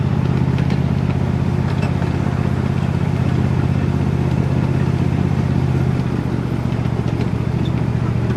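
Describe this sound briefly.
Small engine of a ride-on miniature railway train running steadily, with wheels clattering along the track.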